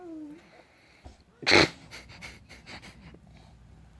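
Baby's effortful vocal sounds while crawling: a short whimper that falls in pitch, then about two seconds in a loud, sharp, breathy burst, followed by a few faint breaths and clicks.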